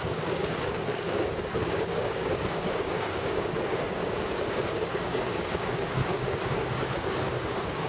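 Steady rush of wind on the microphone and traffic and road noise from a motorcycle riding through a road tunnel, with the engine running low underneath.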